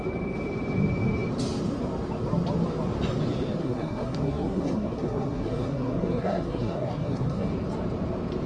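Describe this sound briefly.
Metro train and station ambience: a steady, loud rumble of a train on rails with indistinct voices of people on the platform.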